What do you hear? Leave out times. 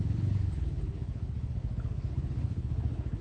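Motorcycle engine running at low road speed, heard from the rider's seat as a steady low thrum.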